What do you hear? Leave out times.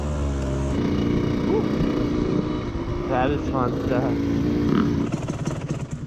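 Yamaha YZ125 two-stroke dirt bike engine revving hard and backing off again and again as it is ridden around a motocross track, its pitch climbing and dropping.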